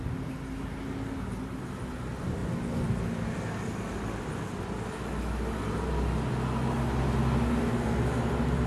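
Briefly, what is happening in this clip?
Street traffic on a city road: a steady low rumble of passing cars.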